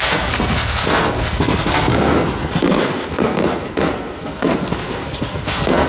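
Fireworks going off uncontrolled as the stock of a burning fireworks store ignites: rapid, irregular bangs and crackles, several a second.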